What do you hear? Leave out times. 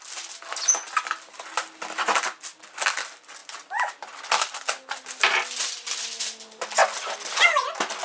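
Cardboard box and packaging of an airsoft rifle being opened and handled: rapid, irregular scraping, rustling and tapping, with a few short squeaks later on.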